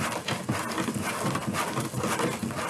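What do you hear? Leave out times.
Rustling and crinkling of a roll of gold metallic mesh ribbon being handled and pulled loose by hand.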